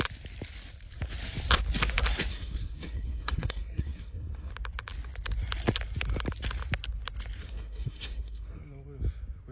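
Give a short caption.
Footsteps crunching on railroad ballast beside a stopped freight train, with a steady low rumble of wind and handling noise on a handheld phone's microphone.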